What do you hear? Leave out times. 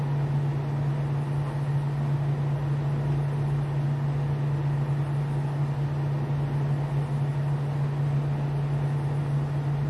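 A steady low hum: one strong constant low tone over an even haze of noise, without change.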